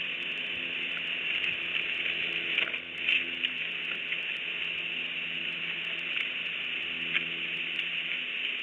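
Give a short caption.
Outdoor ambience at a bald eagle nest.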